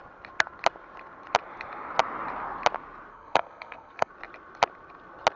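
Sharp, irregular clicks and rattles, a few a second and uneven in strength, from an e-bike being ridden over the road, over a steady hiss of riding noise that swells briefly about halfway.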